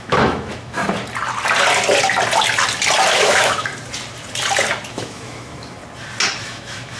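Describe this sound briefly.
Hand trigger spray bottle of degreaser spraying in short hissing squirts, several in a row.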